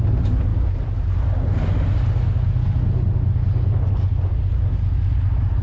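Boat engine running with a steady low rumble under water rushing and splashing along the hull, and wind buffeting the microphone.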